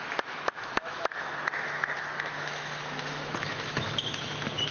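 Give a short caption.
Table tennis balls clicking off rackets and the table in rallies, a dense run of sharp clicks. Underneath are voices in a large hall and a steady low hum.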